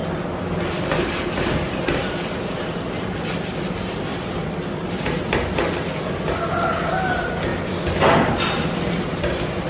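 A stainless steel wire dish rack being wiped and handled, giving a few light knocks and clinks, the sharpest near the end, over a steady low hum.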